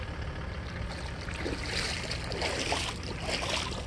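Farm tractor's diesel engine running steadily in the distance while it pulls a truck out of the mud, heard as a constant low rumble across the water.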